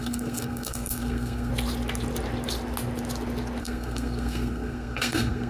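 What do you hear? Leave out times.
Putty-like slime being squeezed and stretched in the hands, giving faint crackles and small pops.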